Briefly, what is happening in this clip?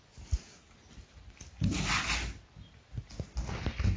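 Cardboard box rustling and scraping as a puppy and a kitten scramble and mouth at it.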